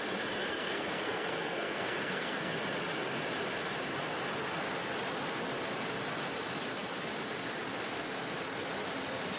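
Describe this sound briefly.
PKP Intercity passenger train hauled by an EU07 electric locomotive running into the station: the locomotive passes and a long line of coaches rolls by with a steady rumble and rattle of wheels on rail.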